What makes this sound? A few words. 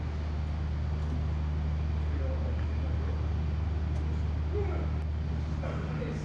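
forklift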